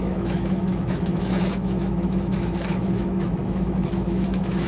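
Plastic wrapping of a Warheads Sour Popping Candy pack being handled and opened, crinkling and rustling in irregular short bursts over a steady low hum.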